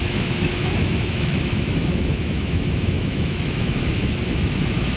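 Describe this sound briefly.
Wind buffeting the camera microphone: a loud, steady low rumble with no speech.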